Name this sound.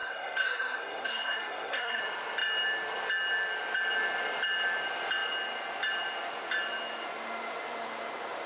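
freight train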